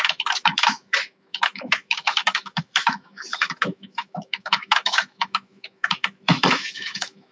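Typing on a computer keyboard: quick, uneven runs of keystrokes with short pauses between words, over a faint steady hum. A brief louder noise comes about a second before the end.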